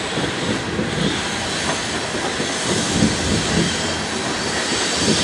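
Loaded coal hopper cars rolling past: a steady rumble of steel wheels on rail with irregular low knocks. A high wheel squeal swells near the end.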